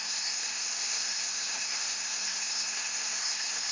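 Electric hand blender whisking egg whites in a glass vase, running steadily as the whites stiffen to peaks for meringue. The motor cuts off suddenly near the end, followed by a knock.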